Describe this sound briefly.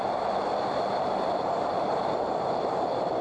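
Motorcycle on the move: a steady rush of wind and engine noise, with a faint steady high whine.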